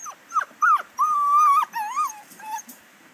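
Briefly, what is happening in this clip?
Seven-week-old puppies whimpering and yipping in short, high, bending whines that come in bursts.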